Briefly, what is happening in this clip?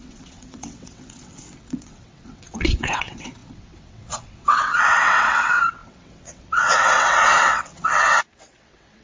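Young cockatiel chicks in a nest box hissing in three long breathy bursts, the defensive hiss of chicks that have been disturbed. A few short high peeps and scattered small clicks come in between.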